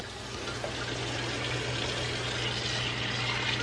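Kitchen faucet running into a stainless steel sink, the water pouring over a plastic container held under the stream. The sound grows a little louder over the first second or so, over a steady low hum.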